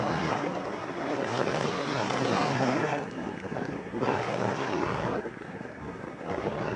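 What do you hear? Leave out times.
Wind rushing over the microphone and skis hissing and scraping on packed snow during a downhill run. The noise swells and eases several times as the skier turns.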